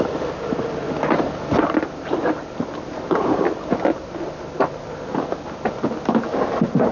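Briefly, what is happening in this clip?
Footsteps and handling noise in a narrow timber-lined trench.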